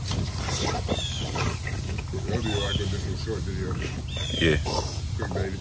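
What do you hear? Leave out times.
Two male American bully dogs growling while they fight, with rough, irregular snarls and a few short high calls through the scuffle.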